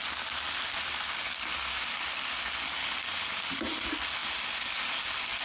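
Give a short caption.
Chicken and pork pieces sizzling steadily as they fry in a stainless steel pan.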